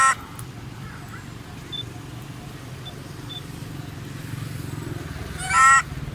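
Macaque giving two short, high-pitched screeching calls with a wavering pitch, one at the start and one about six seconds later.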